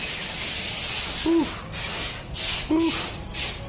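Hissing spray, steady for about the first two seconds, then coming in quick bursts a few times a second.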